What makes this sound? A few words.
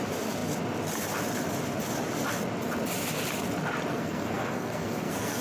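plastic bag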